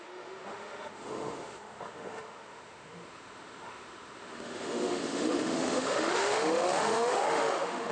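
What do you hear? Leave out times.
A performance car's engine accelerating hard.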